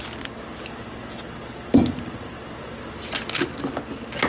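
Objects being handled on a work table: one sharp knock about two seconds in, then a few soft taps and rustles.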